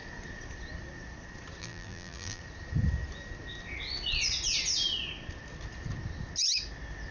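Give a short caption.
Female yellow-bellied seedeater (papa-capim) calls.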